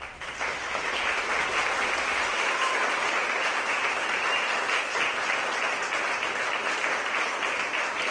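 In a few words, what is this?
audience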